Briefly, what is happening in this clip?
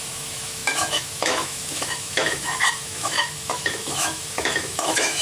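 Onion, tomato and masala mixture sizzling in a steel pot while a spatula stirs it, scraping and knocking irregularly against the pot.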